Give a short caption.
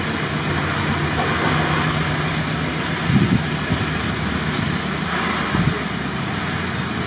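Steady low engine-like hum, as of a motor vehicle running.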